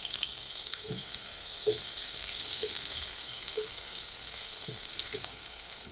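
Sliced onions frying in hot oil in a karahi: a steady sizzle, with a few soft knocks as a wooden spatula stirs them. The sizzle cuts off sharply near the end.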